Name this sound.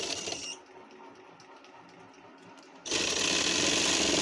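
sewing machine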